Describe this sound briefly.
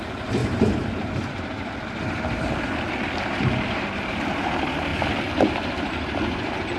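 Tata tractor-trailer running slowly past at close range, its diesel engine rumbling and its tyres crunching over gravel, with several sharp knocks from the loaded flatbed rig.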